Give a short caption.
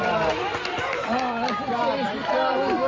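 Indistinct chatter of spectators at an ice hockey rink, several voices overlapping, with a few sharp clacks from the play on the ice.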